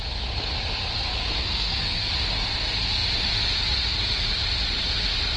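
Road noise from a car travelling on a wet highway: a steady low rumble with an even hiss of tyres and spray on the wet pavement.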